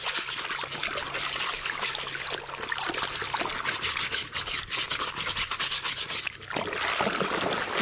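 A stiff plastic scrub brush scrubbing a plastic toy ambulance in a tub of muddy water, in fast rasping back-and-forth strokes, with the water sloshing and splashing, heaviest near the end.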